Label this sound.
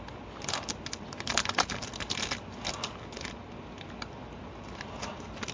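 candy wrapper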